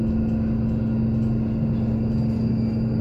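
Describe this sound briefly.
Passenger lift car travelling up, running with a steady low hum.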